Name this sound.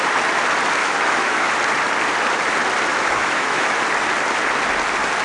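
applause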